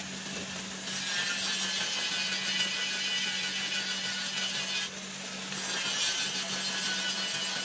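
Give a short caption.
Electric angle grinder running steadily, its green disc grinding the steel reel blades of a manual reel lawn mower to sharpen them: a harsh metal-grinding hiss over the motor's steady hum, breaking off briefly a few times as the disc lifts from the blade.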